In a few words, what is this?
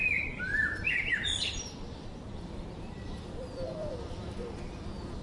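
bird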